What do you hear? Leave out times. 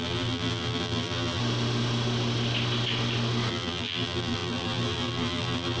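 Milling machine running with a steady hum. Scattered sharp metal clicks and taps from the tooling and workpiece sound over it.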